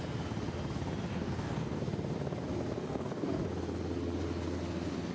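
NH90 Caïman Marine naval helicopter's rotor beating and turbines running steadily as it lifts off and climbs away.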